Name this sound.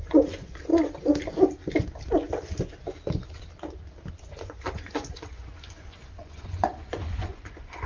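puppies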